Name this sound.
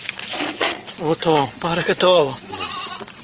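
goat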